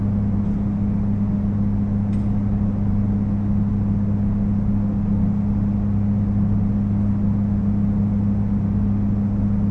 Getty Center Dr, Los Angeles, CA, USA - Ambient
Ambient capture of Getty Parking lot, level 6. HVAC drones and light car noise.
Recorded with DPA 4060 in boundary layer AB configuration into Nagra Seven.
22 December 2017, ~15:00